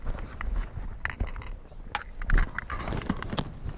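Irregular soft clicks, knocks and rustles, like dry grass stems and clothing being brushed and shifted close to the microphone.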